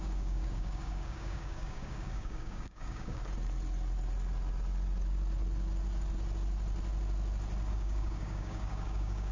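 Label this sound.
truck engine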